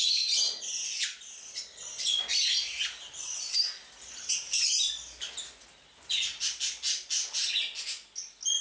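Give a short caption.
A flock of lovebirds chattering with high-pitched squawks and chirps almost without pause, with wing flaps as they fly down to the food dishes.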